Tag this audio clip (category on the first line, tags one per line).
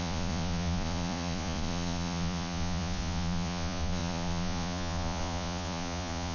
Soundscapes > Nature
natural-soundscape
raspberry-pi
field-recording
data-to-sound
sound-installation
Dendrophone
artistic-intervention
modified-soundscape
nature
soundscape
weather-data
phenological-recording
alice-holt-forest